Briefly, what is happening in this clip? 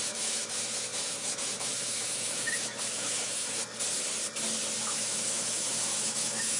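2K clear coat being sprayed.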